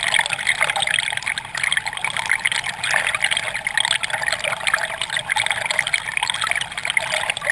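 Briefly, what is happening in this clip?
Shallow rocky creek running over stones, heard with the microphone right at the water's surface.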